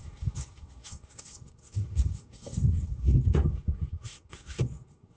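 Irregular handling noises: a shop rag being rubbed, then the AMC 360 timing cover with its oil pump being lifted and shifted about. Soft low thumps come and go, with scattered light clicks.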